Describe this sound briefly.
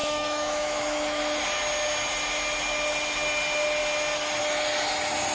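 CNC router spindle running steadily while carving a wooden door panel: a steady high whine over a rush of cutting noise.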